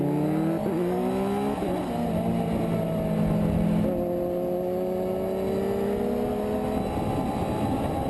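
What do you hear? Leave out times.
Onboard sound of a motorcycle ridden hard on a race track: engine under load with wind rush over the microphone.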